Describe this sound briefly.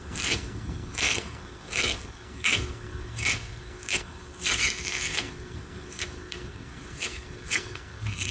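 A purple fibrous sponge being torn apart by hand.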